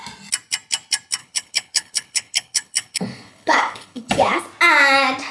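A spoon tapping against a plastic bowl as salt is stirred into water, about five even clicks a second for some two and a half seconds. After that comes a child's voice in short bursts without clear words.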